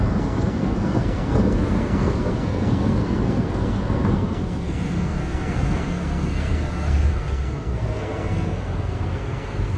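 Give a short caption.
Steady road traffic noise with a heavy low rumble.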